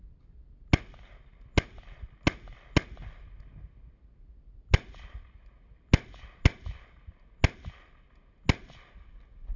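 A semi-automatic .223 rifle (H&K MR223) firing nine single shots: four in quick succession, a pause of about two seconds, then five more at uneven intervals, each sharp crack echoing briefly.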